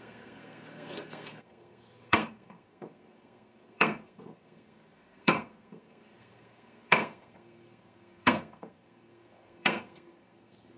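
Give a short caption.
A marking knife scrapes along wood.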